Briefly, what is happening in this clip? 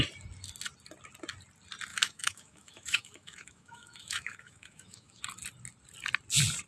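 Green mussel shells clicking and crunching as they are picked by hand off the bank: irregular short clicks and scrapes.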